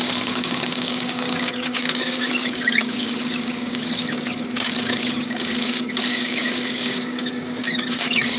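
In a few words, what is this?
scrubbing metal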